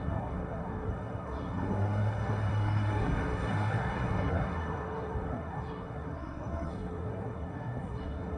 Pl. Popocatépetl, Hipódromo, Cuauhtémoc, Ciudad de México, CDMX, Mexiko - Soundsignature Pipe
A mobile street vendor with a potato grill using the hot air from his mobile oven to power his sound signature.
27 April, ~19:00